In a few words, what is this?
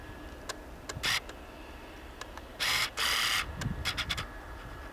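train horn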